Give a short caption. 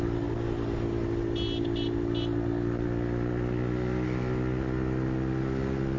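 Yamaha MT-15's single-cylinder engine running steadily at speed under wind rush.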